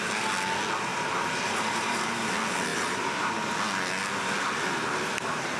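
A pack of motocross bikes racing, many engines revving at once and overlapping in a steady, loud din.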